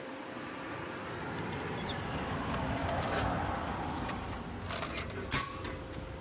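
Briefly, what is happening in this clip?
Drinks vending machine dispensing.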